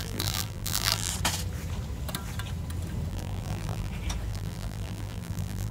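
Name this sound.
shovel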